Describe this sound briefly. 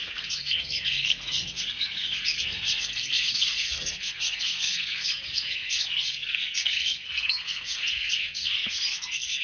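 A flock of budgerigars chattering and chirping continuously, a dense overlapping mass of high chirps.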